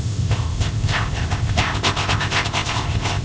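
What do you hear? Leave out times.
Silicone pastry brush spreading melted butter over a hot naan in a nonstick frying pan: a quick run of soft, scratchy strokes over a steady low hum.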